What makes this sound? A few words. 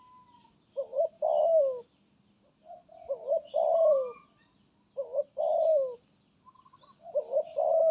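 dove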